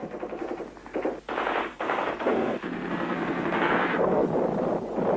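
Machine-gun fire: a run of rapid shots, then several louder bursts.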